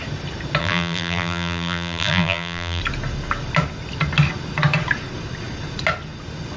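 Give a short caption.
A wooden spoon stirring soybean paste (doenjang) into water in a pot, the water sloshing.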